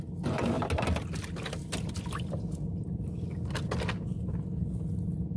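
Water splashing and a net rustling as hands work a tilapia out of a fish trap alongside a boat, a few short splashes with the loudest about half a second in, over a steady low hum.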